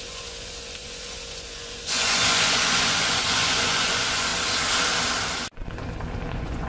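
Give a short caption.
Food frying in hot oil in a stainless steel kadai, with a steel ladle scraping and clinking against the pan.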